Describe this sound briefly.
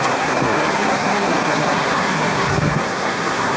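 Water rushing past the hulls and wake of a sailing catamaran under way, mixed with wind on the microphone.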